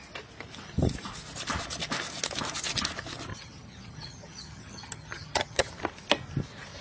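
Food-preparation handling sounds: a thump about half a second in, then runs of sharp clicks and rattles as salt is spooned from a plastic jar over a large fish in a plastic basin. A hen clucks briefly near the end.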